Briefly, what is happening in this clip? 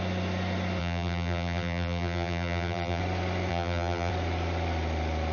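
Fendt 936 Vario tractor's six-cylinder diesel engine running steadily under load while pulling a Sumo Trio cultivator, heard close up from the bonnet. Its note dips slightly now and then as the load varies.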